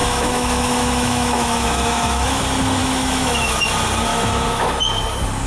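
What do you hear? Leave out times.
Rollback tow truck's engine running steadily.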